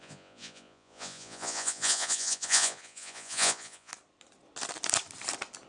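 Foil trading-card pack wrapper crinkling and tearing as it is opened by hand, in a quick run of crackly bursts starting about half a second in.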